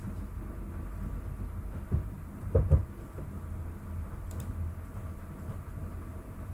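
Steady low electrical hum of the recording microphone, with a few faint mouse clicks as points are placed and a short low thump a little over two and a half seconds in.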